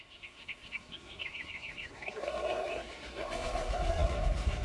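A steam locomotive whistle sounds a chord of steady tones: a short blast about two seconds in, then a long one from about three and a half seconds in, over a low rumble that grows louder. A string of short high chirps comes before it.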